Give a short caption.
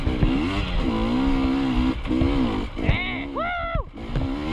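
KTM dirt bike engine revving up and down under changing throttle on a rough trail.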